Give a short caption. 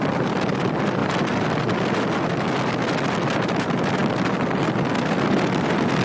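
Paramotor engine and propeller running steadily, with wind buffeting the microphone.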